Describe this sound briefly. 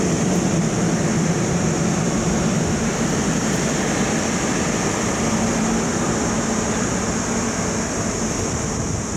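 Outdoor ambience with a steady high-pitched buzz throughout.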